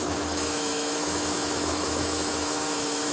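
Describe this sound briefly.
Battery-powered electric chainsaw.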